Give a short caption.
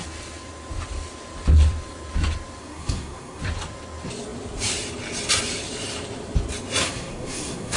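Hand work at a silk-screen printing bench.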